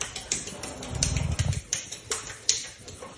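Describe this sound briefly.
Pomsky puppy playing at its water bowl, lapping and pawing the water: rapid, irregular small splashes and clicks.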